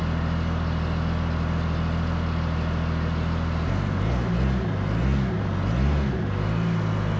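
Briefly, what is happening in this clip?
BMW M57 straight-six diesel running on an engine stand, first steady.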